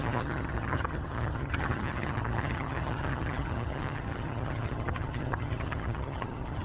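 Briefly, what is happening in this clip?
Wind buffeting the microphone of a camera on a moving mountain bike, with a steady low rumble, tyres crunching over loose gravel and rocks, and many short clicks and rattles from the bike.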